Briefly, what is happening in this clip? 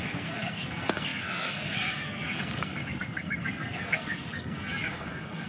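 Several birds calling at once, many short notes rising and falling.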